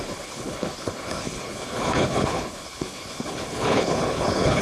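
Wind buffeting the microphone, with rustling handling noise as a carp is unhooked in a landing net on a mat. Near the end comes a quick run of sharp clicks.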